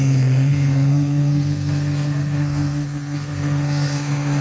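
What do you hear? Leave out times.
Diesel truck engine at full power hauling a weight-transfer pulling sled, a loud steady run with a high whine that rises as the pull starts.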